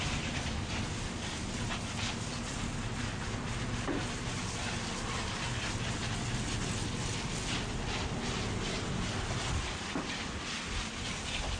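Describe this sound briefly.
High-pressure water from a car-wash wand spraying across a hot engine bay: a steady hiss of spray with spatter on metal and plastic.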